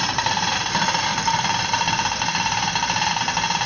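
Powered chain hoist running steadily, lifting a transmission out of a car's engine bay. It gives a continuous mechanical buzz with a fast, fine rattle.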